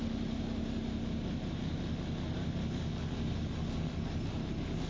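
Steady rumble of a vehicle driving on a wet road, heard from inside the cabin. A steady engine hum fades out about one and a half seconds in and returns near the end.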